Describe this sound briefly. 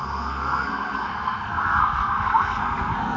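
Several police sirens wailing at once, their rising and falling tones overlapping and crossing, over a low rumble.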